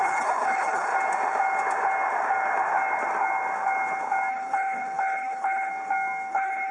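Level-crossing warning bell on a miniature park railway ringing steadily, while the ride-on mini train clatters past over the rail joints. The train noise fades about halfway through. The bell then sounds as separate dings about twice a second and cuts off near the end, as the crossing clears.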